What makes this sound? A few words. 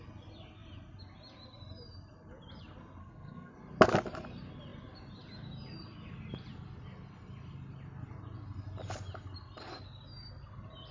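birds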